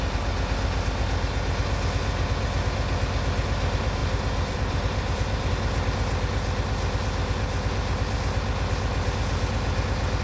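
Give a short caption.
Heavy highway truck's diesel engine idling steadily, heard from inside the cab, with the air brake system built up to maximum pressure.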